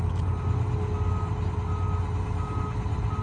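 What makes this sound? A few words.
rock crusher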